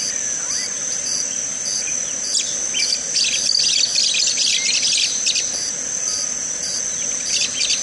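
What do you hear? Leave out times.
Steady insect chorus, a high continuous trill with a pulsing edge, under scattered bird calls.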